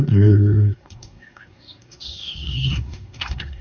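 Scattered computer mouse and keyboard clicks. A short hummed voice sound comes near the start, the loudest thing here, and a brief falling whistle-like tone a little after halfway.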